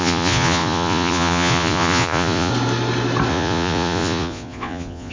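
A spatula stirring and scraping through soft broccoli in an enamel pot, with light knocks against the pot (the sharpest about two seconds in). Under it runs a steady low hum that stops about four and a half seconds in.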